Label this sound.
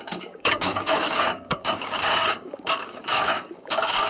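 oyster dredge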